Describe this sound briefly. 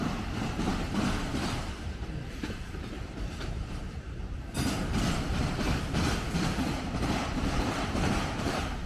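Freight train of autorack cars rolling past, steel wheels running over the rails.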